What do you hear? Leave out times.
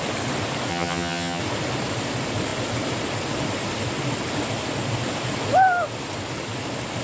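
Steady rush of river water running over rapids.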